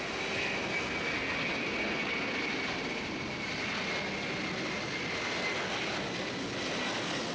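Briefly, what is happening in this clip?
A nearby airliner's jet engines running steadily at low power.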